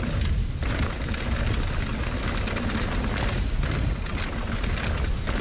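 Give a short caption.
2020 Norco Torrent HT S2 steel hardtail mountain bike rolling down a dirt trail. The tyres run over the ground with irregular knocks and rattles from the rigid frame and drivetrain, under a steady low rumble.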